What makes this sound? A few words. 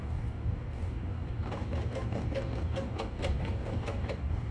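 sewing machine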